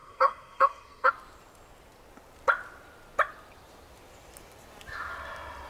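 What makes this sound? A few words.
turkey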